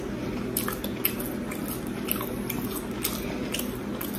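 Close-miked chewing of a mouthful of butter-baked lobster tail: soft, wet mouth sounds with scattered faint, irregular clicks and smacks.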